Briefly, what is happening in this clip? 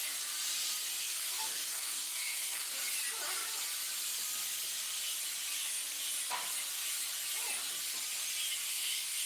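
Electric angle grinder with a sanding disc grinding and sanding a curved wooden stair volute.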